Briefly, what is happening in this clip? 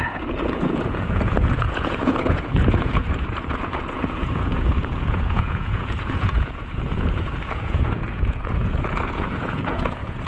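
Mountain bike riding fast down a dirt forest trail strewn with leaves and rocks: tyres crunching over the ground, chain and frame rattling with many small knocks over bumps, and wind rumbling on the handlebar-mounted camera's microphone.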